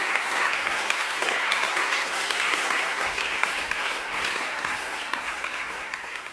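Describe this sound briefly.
Audience applauding: dense clapping that starts abruptly, holds steady.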